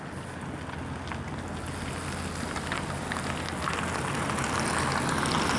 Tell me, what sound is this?
Soundscapes > Urban
voice 14-11-2025 14 car
CarInTampere, vehicle, Car